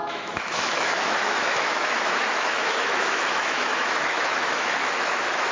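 A choir's held final chord stops just under half a second in, and an audience then breaks into steady applause.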